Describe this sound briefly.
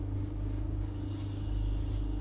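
Steady low hum of a running machine in the room, unchanging throughout.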